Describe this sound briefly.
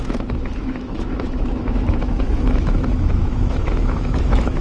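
Wind buffeting the microphone of a camera mounted on a Santa Cruz Bronson mountain bike ridden fast down a dirt trail. Tyres rumble over the dirt, and the bike knocks and rattles over bumps throughout.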